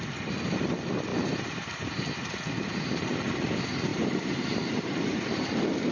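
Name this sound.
vehicle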